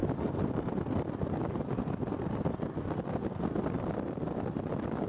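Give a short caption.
Steady rush of wind and road noise inside a car driving along a highway at speed.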